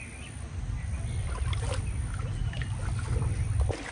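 Shallow stream water sloshing and splashing as people wade and grope with their hands in it, with a few small splashes between one and two seconds in. A low rumble runs underneath and stops near the end.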